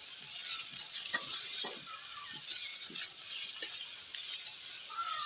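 Potatoes and okra sizzling in hot mustard oil in a wok-like kadai while a spatula stirs them, scraping and knocking against the pan now and then.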